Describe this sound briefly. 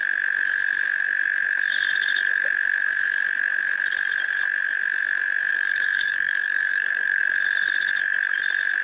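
Night chorus of frogs calling at a waterhole: a steady, unbroken high-pitched trill.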